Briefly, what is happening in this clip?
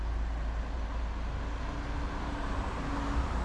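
City street traffic: motor vehicles passing.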